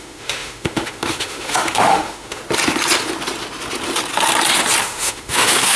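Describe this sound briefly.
Cardboard mailing box being handled and torn open along its taped flap.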